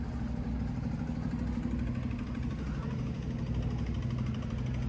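An engine running steadily at an even low pitch, with no change in speed.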